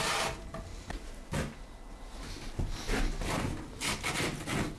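Hand scraper scraping pigeon droppings off the wooden floor of a loft nest box. One long scrape at the start, then a string of shorter, separate strokes.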